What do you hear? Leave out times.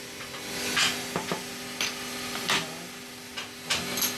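Small plastic injection moulding machine humming steadily, with repeated sharp metallic clicks and clanks as its steel mould is worked by hand.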